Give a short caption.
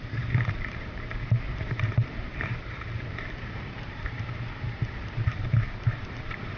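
Skis sliding and scraping over packed snow at speed, with wind rumbling on the camera microphone and occasional knocks from bumps in the run.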